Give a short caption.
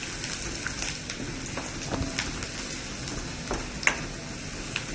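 Chopped ginger and garlic sizzling in hot oil in a metal wok, with a steady high hiss, while a wooden spoon stirs them and taps the pan now and then.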